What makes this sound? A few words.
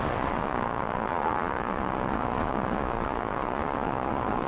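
vehicle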